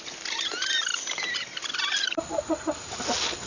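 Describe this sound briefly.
Cornish Cross meat chickens calling.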